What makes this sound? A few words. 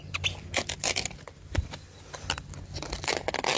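knife cutting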